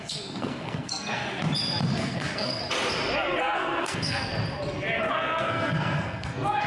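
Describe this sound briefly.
Basketball game on a hardwood gym court: the ball bouncing and players' shouts and calls, echoing in the large hall.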